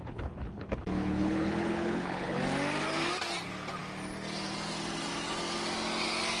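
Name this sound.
car engine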